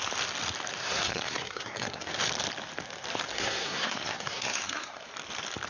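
Rain falling, a steady hiss dotted with many small drop ticks.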